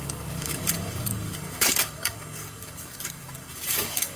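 Car stereo head unit's metal chassis and circuit board being handled: a few light clicks and knocks, the loudest about two seconds in, over a steady low hum.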